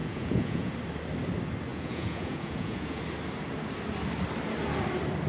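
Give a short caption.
Passenger train coaches rolling past on a curve: a steady rumble of steel wheels on the rail, with some wheel squeal and a few knocks over the track.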